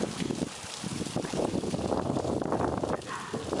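A channel catfish struggling in the hands while a hook is worked out of its mouth: a rapid, irregular run of rubbing, slapping and knocking handling sounds that stops just before the angler speaks near the end.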